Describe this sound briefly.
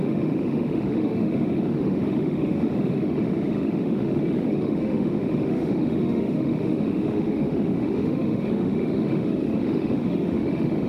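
Jet airliner's engine and airflow noise heard inside the passenger cabin during the climb after takeoff: a deep, steady rush that holds one level throughout.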